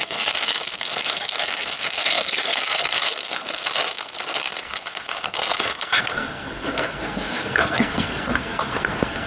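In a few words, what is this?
plastic wrapper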